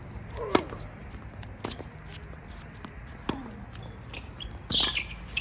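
Tennis ball being hit with a racket and bouncing on a hard court during a rally: about four sharp pops spaced a second or more apart, the loudest about a second in, over a steady low background rumble. A brief high squeak comes about five seconds in.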